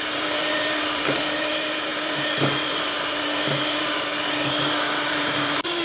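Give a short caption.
Electric hand mixer (King, 6-speed) whisking eggs and sugar in a plastic bowl: a steady motor hum with occasional knocks of the beaters against the bowl.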